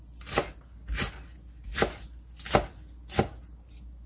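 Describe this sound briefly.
Chef's knife slicing a green onion on the diagonal on a wooden cutting board.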